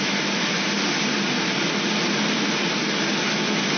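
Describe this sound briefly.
Water at a rolling boil in a shallow two-handled pan on an electric hob, making a steady bubbling noise.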